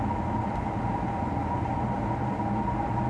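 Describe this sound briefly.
Steady background hum and hiss with a faint, even high tone running through it, unchanging throughout.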